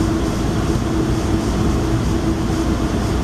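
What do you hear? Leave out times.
Interior noise of a commuter rail passenger coach: a steady rumble with a constant low hum.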